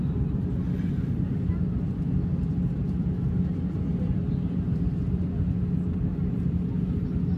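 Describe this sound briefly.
Steady cabin noise of an Airbus A319 in flight, heard from a window seat over the wing. The engines and airflow make a deep even rumble, with a constant low hum running through it.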